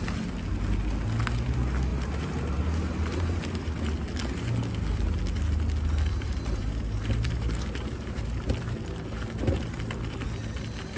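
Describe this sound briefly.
Footsteps crunching on a gravel path strewn with dry leaves, irregular short crunches at walking pace. A low wind rumble on the microphone is strongest in the first part.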